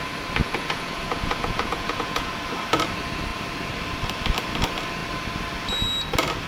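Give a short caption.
Small tactile push-button switches on an induction cooktop's control board clicking as they are pressed one after another, being tested for which still work; most of them are faulty.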